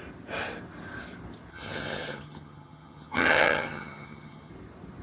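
A man breathing hard as he flexes into bodybuilding poses. There are a few short exhales, and the loudest and longest is a forceful breath out about three seconds in.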